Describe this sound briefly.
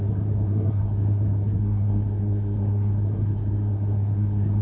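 Steady engine and air noise inside an airliner cabin during an approach to land.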